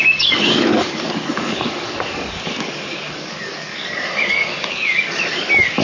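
Small birds chirping intermittently, with a single short scuff, like a footstep on loose rubble, about a second in.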